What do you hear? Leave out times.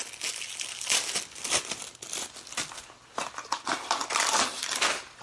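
Small cardboard blind box and clear plastic packaging being crumpled, folded and torn by hand: irregular crinkling and crackling in bunches, with a few sharper crackles.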